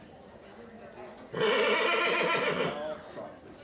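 A horse whinnying once, loudly, about one and a half seconds in, a call of about a second and a half with a trembling pitch.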